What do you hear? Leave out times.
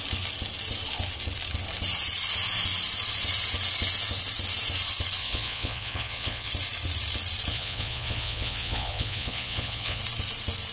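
Semolina appe batter sizzling in hot oil as it is spooned into the cavities of an appe pan. A few light clicks of the spoon come first.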